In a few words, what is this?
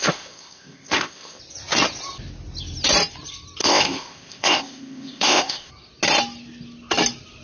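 hoe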